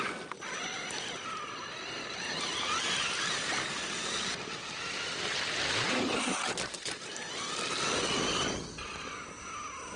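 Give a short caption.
RC rock crawler's motor and drivetrain whining as the truck crawls over and through thin ice and shallow water, with ice breaking and water splashing in bursts.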